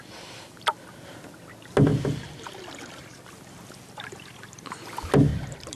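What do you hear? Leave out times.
Kayak being paddled.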